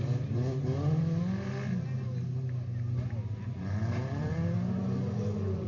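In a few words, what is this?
car engine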